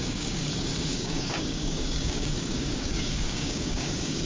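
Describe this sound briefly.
Rainbow trout frying in butter in a pan on a portable camp stove: a steady sizzle.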